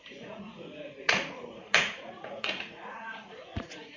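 Four sharp taps on a cloth-covered table, spaced irregularly about half a second to a second apart, over faint talk.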